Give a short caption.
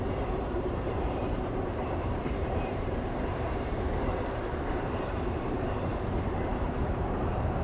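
BNSF intermodal freight train's double-stack container and trailer cars rolling past below: a steady, unbroken rumble of steel wheels on the rails.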